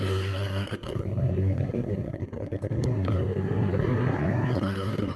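2019 Honda Gold Wing Tour DCT's flat-six engine running as the bike rides along, a steady low hum mixed with road and wind noise.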